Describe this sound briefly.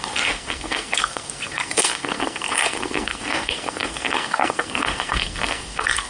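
Close-miked crunching and chewing of nacho tortilla chips. A few faint clicks come first.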